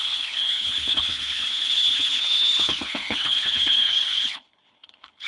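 Handheld drill spinning a paddle mixer through a thick corn-meal mash in a plastic barrel. The motor whines steadily, its pitch dipping briefly a few times, with scattered knocks. It stops about four and a half seconds in, then runs again in a short burst near the end.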